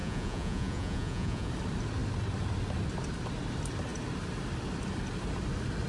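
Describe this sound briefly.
Car driving on a street, heard from inside the cabin: a steady low rumble of engine and road noise.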